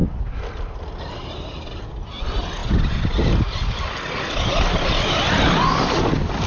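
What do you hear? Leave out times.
A motor running.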